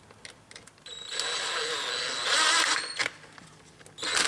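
Cordless impact wrench running in a seat belt anchor bolt: the motor whirs steadily for about two seconds as the bolt spins down, then a short burst of rapid hammering near the end as the impact mechanism tightens it.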